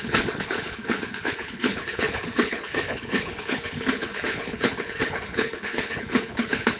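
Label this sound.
drum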